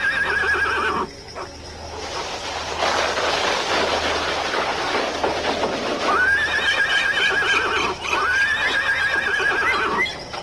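Horse whinnying three times, each a wavering, quavering call that rises, holds and falls away. Between the first and second whinny there are a few seconds of rough, noisy sound.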